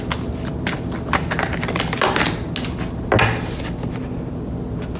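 Tarot cards being shuffled and handled in the hands: soft scattered flicks and rustles of card stock, with a few louder snaps a little after two seconds and again past three seconds in.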